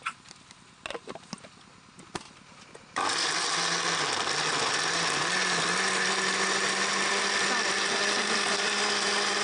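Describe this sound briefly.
A few light clicks.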